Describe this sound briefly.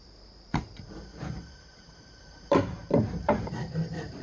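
Hammer driving nails into wooden boards and roof framing, in runs of quick sharp strikes with pauses and some scraping of wood between them. A steady high insect buzz runs underneath.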